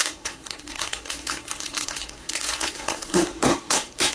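Wrappers of frozen Hershey chocolate bars crinkling as they are handled. About three seconds in come a run of blows from a wooden mallet pounding the wrapped bars on a padded mat, about three a second, breaking up the frozen chocolate.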